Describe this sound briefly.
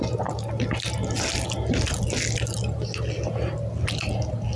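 Close-miked chewing of rice and fried egg eaten by hand, with frequent sharp, irregular mouth clicks and smacks. Fingers mix rice on the plate between mouthfuls, and a steady low hum runs underneath.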